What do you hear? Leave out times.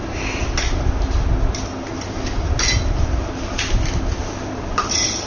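Small stainless steel cups and a steel tray clinking and knocking as they are handled in a tray of dyed rice, with a handful of scattered metallic clinks at irregular intervals.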